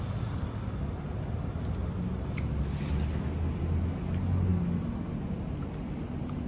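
Low, steady rumble of road traffic, with a vehicle engine's hum swelling about two and a half to four and a half seconds in.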